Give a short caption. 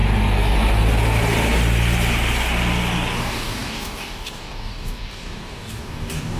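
Motor vehicles passing close by on a wet road.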